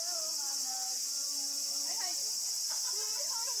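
A steady, high-pitched insect chorus that runs unbroken and does not vary in level.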